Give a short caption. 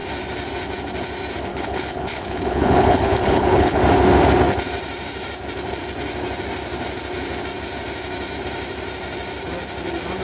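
Alternator-powered Tesla coil running: a steady electrical hiss and buzz from its arcing, over a constant machine hum.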